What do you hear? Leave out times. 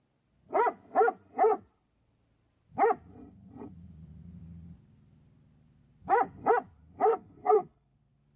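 A canine barking.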